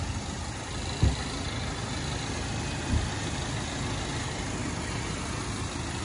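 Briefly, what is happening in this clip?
Subaru Crosstrek's flat-four engine idling steadily.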